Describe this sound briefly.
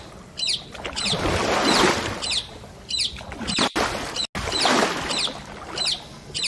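Paddle strokes through water from a stand-up paddle board.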